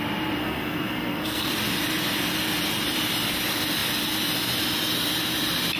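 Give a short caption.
Robotic workcell with a Stäubli robot arm and conveyor running.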